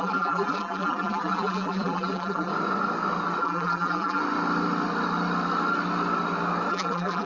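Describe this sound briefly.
Antique farm tractors driving past on a highway, their engines running steadily, heard played back through a TV speaker.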